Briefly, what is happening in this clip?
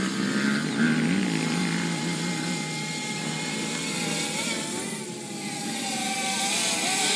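DJI Spark quadcopter's propellers buzzing as it descends to land on a low battery, the pitch wavering and the sound growing louder as it comes down close.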